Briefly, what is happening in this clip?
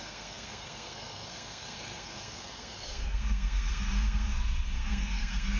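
Car-factory paint-shop noise: a steady rush of air and machinery that changes abruptly with each cut.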